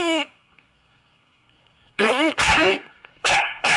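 Pembroke Welsh Corgi barking in play: one short yip near the start, then four loud, sharp barks in two quick pairs from about halfway through.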